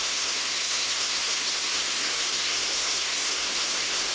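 Angus chuck steaks, onions and zucchini sizzling on a hot flat-top griddle: a steady hiss.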